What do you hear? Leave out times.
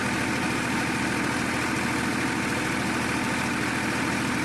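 The diesel engine of a Tafe 45 DI tractor running.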